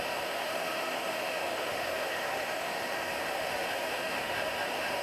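Handheld heat embossing gun blowing a steady stream of hot air, a fan hiss with a faint steady whine, melting clear embossing powder on a stamped sentiment.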